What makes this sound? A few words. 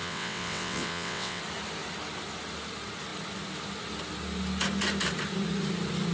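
machine hum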